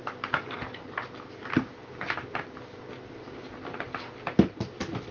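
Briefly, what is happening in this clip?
Kittens batting the ball around a plastic circular track toy: irregular light clicks and clatters.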